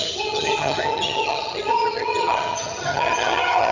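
Basketball sneakers squeaking again and again on a hardwood gym floor, with a ball bouncing, in a large echoing gym.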